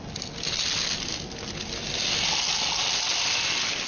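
Dry pasta shells poured from a container into a pot of boiling water: a continuous rushing pour that starts about half a second in, grows louder halfway through and stops shortly before the end.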